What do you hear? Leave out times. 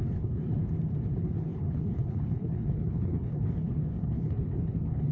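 Steady cabin noise of a jet airliner in flight: an even, low rush of engines and airflow heard from a window seat.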